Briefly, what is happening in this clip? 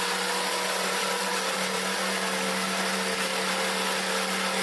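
Black+Decker electric jigsaw running under load, sawing a straight line through plywood with a wood-cutting blade.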